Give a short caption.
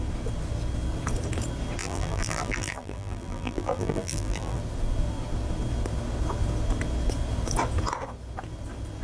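Close-miked eating of soft cream cake: chewing and mouth sounds, with a metal spoon making frequent short clicks and scrapes against a clear plastic dessert box, over a steady low hum.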